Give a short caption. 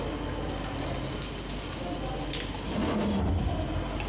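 Paratha frying on a flat tawa.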